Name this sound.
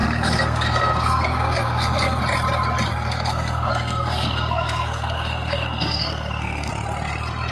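tractor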